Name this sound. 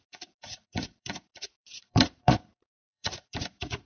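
sewing machine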